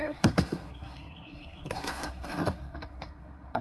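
Hand scooping and stirring a gritty compost, perlite and peat moss potting mix in a plastic wheelbarrow tub: soft rustling and scraping, with a couple of sharp knocks about half a second in and another click near the end.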